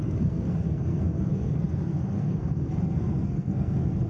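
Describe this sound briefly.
Steady cabin noise of a Boeing 777-300ER on final approach: the low, even sound of its GE90 engines and the airflow, heard from inside the cabin, with faint thin whines coming and going.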